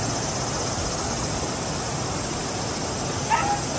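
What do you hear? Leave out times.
Steady outdoor background hiss with a constant high drone.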